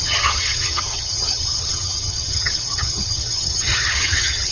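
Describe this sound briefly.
Insects trilling steadily in a high, even chorus, with a few faint rustles or knocks now and then.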